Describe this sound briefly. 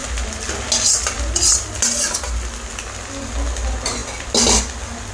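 Metal utensils clinking and scraping against a metal kadai as boiled noodles are added to fried egg masala, over a faint sizzle from the pan.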